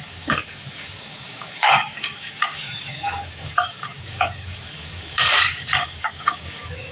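Metal spatula knocking and clinking against a pan while stirring poha: irregular sharp knocks, the loudest about two seconds in, with a longer one about five and a half seconds in followed by a quick cluster of lighter taps.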